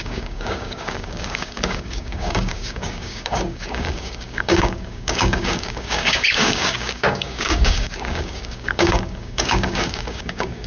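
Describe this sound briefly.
Copper refrigerant line being cut with a tubing cutter: faint scraping with scattered sharp clicks and knocks.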